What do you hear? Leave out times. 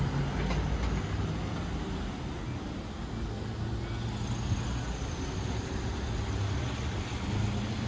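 Street traffic.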